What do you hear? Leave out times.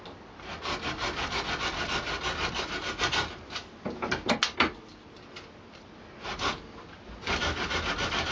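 Wooden dowel on a walking stick's end being worked by hand in a bench vise, its shoulder taken down to make room for a washer under a horn handle.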